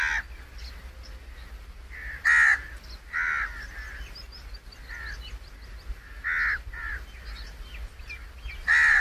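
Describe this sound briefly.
A bird giving short, harsh calls several times.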